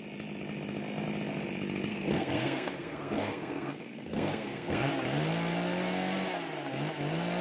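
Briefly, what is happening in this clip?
Blue Max Super Steel 45cc two-stroke chainsaw running just after a start on locked fast-idle throttle, with its chain off the bar.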